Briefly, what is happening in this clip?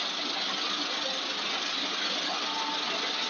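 Machinery of a fried snack-cone production line running steadily: drive motors and conveyors make a constant hum with a steady hiss over it.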